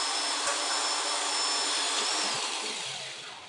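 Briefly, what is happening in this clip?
Corded electric drill boring 3/4-inch holes through 1-inch PVC pipe, its motor whining steadily.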